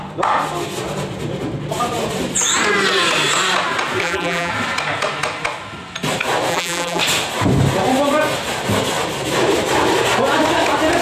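Hand-working the edge of a piece of HPL-laminated plywood: repeated rubbing and rasping strokes of a hand tool on wood and laminate, louder from about two and a half seconds in.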